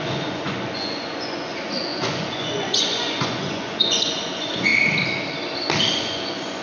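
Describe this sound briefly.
Volleyball rally in a reverberant gymnasium: several sharp smacks of the ball on hands and forearms, with short high sneaker squeaks on the hardwood floor between them.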